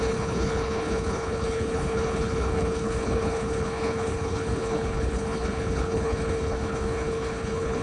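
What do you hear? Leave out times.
A steady hum held at one pitch over a faint, even hiss, the background noise of electrical bench equipment.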